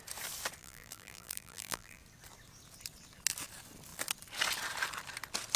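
Grilled frogs being pulled off bamboo skewers and dropped into a clay bowl: scattered clicks and crinkling of the charred skin and skewers, with a burst of rustling about two thirds of the way through.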